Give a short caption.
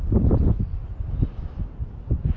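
Low wind rumble on the microphone, with a few short knocks and rustles from handling.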